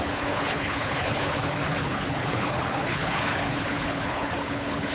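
Boeing 787-9 jet engines (Rolls-Royce Trent 1000 turbofans) at takeoff thrust during the takeoff roll: a steady, dense roar heard from across the airfield, with a steady low hum underneath.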